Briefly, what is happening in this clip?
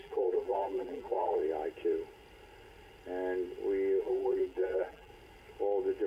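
Speech only: a man talking in phrases with short pauses.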